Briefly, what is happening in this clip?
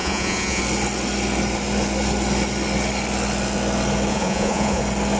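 Engine of a construction machine running steadily at idle, a constant low rumble with a steady hum.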